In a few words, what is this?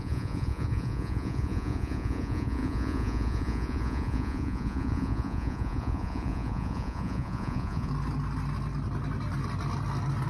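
car engine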